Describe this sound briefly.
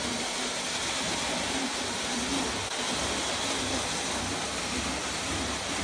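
Prewar Lionel O gauge toy train running on three-rail tinplate track: steady electric-motor whir and wheel rattle.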